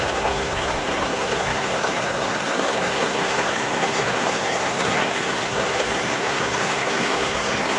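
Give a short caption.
Shallow river water running steadily over rocks and spilling through small cascades between stones.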